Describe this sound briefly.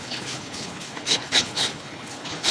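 Lemon being zested on a Microplane rasp grater, its tip resting on a wooden chopping board: quick scraping strokes in short runs of three or four, with brief pauses between runs.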